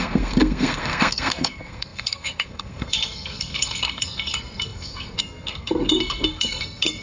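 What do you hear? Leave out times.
Camp gear handled on a wooden table.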